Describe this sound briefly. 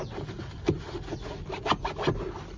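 Scrubbing of foamy cleaner on a car's plastic interior pillar trim: an irregular rubbing and scraping.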